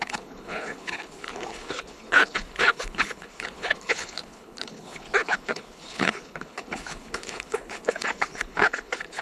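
Hands picking wild oyster mushrooms off a tree: irregular small snaps, clicks and rustles as the caps are pulled and handled.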